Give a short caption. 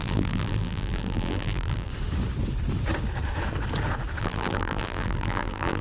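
Wind buffeting the camera microphone during a fast mountain-bike descent, a heavy rumble mixed with the hiss of tyres rolling over dry leaves and dirt and frequent knocks and rattles from the bike over bumps.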